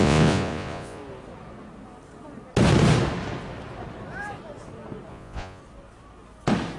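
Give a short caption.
Aerial firework shells bursting.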